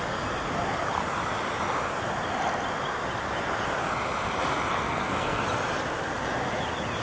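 Steady outdoor background hiss, with one sharp click just after the start.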